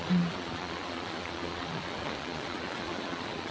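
Steady rush of a shallow river flowing over low concrete ledges and rocks.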